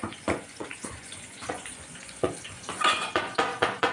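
A utensil stirring and scraping in a nonstick kadai of onions and green chillies frying in oil: a series of irregular clinks and taps against the pan, a few per second, over a light sizzle, with a longer scrape about three seconds in.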